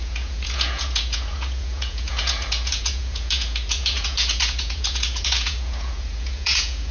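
Typing on a computer keyboard: a run of irregular keystrokes as a short phrase is typed, with one louder click near the end.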